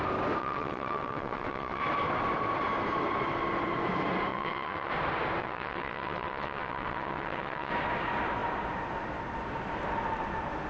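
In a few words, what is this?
jet airliner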